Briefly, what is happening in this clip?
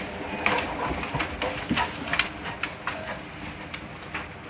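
Dogs' claws clicking on a hardwood floor as a Saint Bernard and a puppy walk about.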